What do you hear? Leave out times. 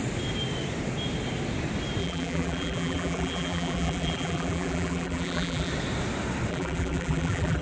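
Steady rush of a wide waterfall pouring over rocky ledges.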